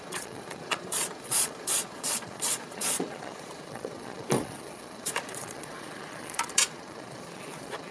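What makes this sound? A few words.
ratchet wrench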